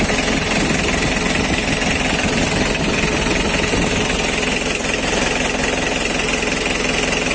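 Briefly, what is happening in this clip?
Mitsubishi L300's 2.5-litre four-cylinder diesel engine idling steadily, heard close up in the engine bay.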